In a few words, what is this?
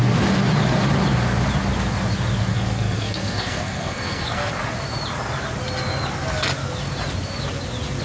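rooster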